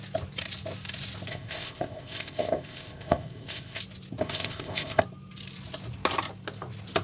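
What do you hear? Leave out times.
Scattered clicks, taps and rustles of kitchen prep: a knife cutting zucchini, spoons tapping, and ingredients dropped into the plastic bowl of a food processor that is not running. A faint steady low hum lies underneath.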